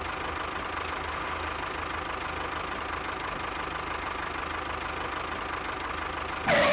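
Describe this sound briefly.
Miniature model tractor running with a steady engine-like drone as it drives. The drone swells briefly.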